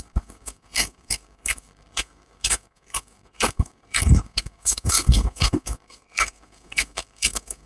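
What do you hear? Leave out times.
Close-up chewing and wet mouth clicks of someone eating rice and fish by hand, a rapid irregular run of smacks with a few heavier bouts. Fingers scrape and tap on the steel plate as they mix the rice.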